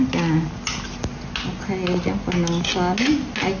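A metal spoon clinking and scraping against a stone mortar and a ceramic bowl as pounded fish is scooped out: a quick, irregular series of sharp clicks.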